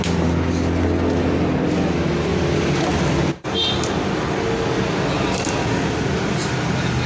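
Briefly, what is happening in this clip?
Steady low hum of background noise, with a few faint short scrapes as a utility knife cuts into a laptop charger cable.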